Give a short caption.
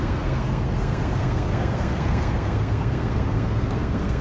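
Freight train passing: a steady rumble of rolling cars with a low engine drone.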